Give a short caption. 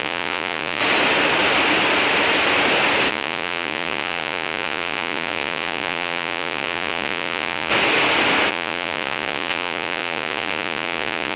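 Steady rush of river water flowing beneath a bridge.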